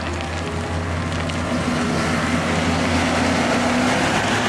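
Chevrolet Silverado pickup truck driving up and passing close by, its engine hum and tyre-and-road rush growing steadily louder and peaking near the end.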